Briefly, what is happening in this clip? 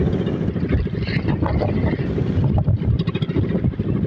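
Motorized outrigger boat's engine running steadily under way, with wind and water rushing past.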